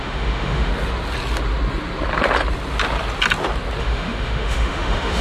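Dry grass crackling and rustling in a few short bursts as it is gripped and brushed through while climbing over rocks, over a steady rush of wind on the microphone.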